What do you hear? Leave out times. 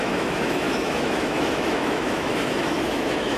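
R160-series New York City subway train running past the platform: a loud, steady rumble of the cars on the track, with a high-pitched squeal of the wheels that comes and goes.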